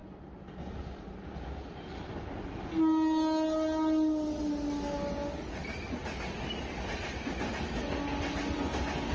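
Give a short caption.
An express train passing through a station at speed: its horn sounds briefly.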